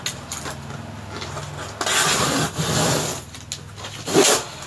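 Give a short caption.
Cardboard box being opened after its tape is cut with scissors.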